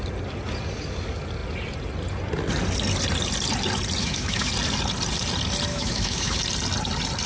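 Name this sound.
backhoe loader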